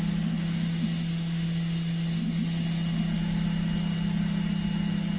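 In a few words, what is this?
milling machine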